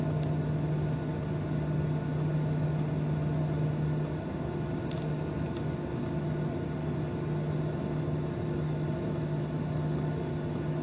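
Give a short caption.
Steady engine hum of a jet airliner taxiing at low thrust, heard inside the cabin over the wing, with several steady tones under an even rush of noise.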